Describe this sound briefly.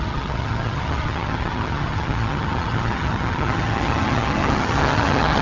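Road traffic on a wet street: the hiss of a car's tyres on the wet road, growing louder as it approaches.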